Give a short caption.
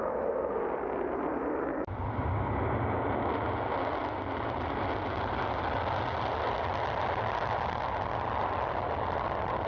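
Twin-engine F/A-18 fighter jets taking off on full afterburner: a loud, continuous jet roar with deep rumble and crackle.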